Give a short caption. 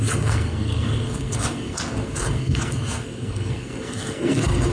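Hands kneading a lump of cooked semolina dough in a nonstick pan: faint, irregular squelching and crackling as the dough is pressed and folded.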